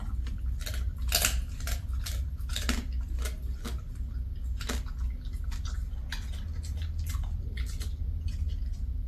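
Dog chewing and crunching a dry treat: irregular crisp bites, thicker in the first half and sparser later. A steady low hum runs underneath.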